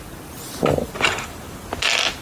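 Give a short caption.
Small plastic Lego pieces clicking and rattling as they are picked up and handled, in a few short bursts.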